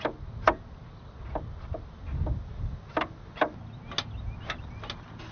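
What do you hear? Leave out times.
Hands working the plastic body panels of a Vespa LX scooter: a quick run of about nine sharp clicks.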